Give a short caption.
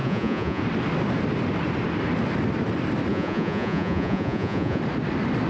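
Steady road noise of a car cruising at highway speed: tyre noise on concrete pavement mixed with wind rush, unchanging throughout.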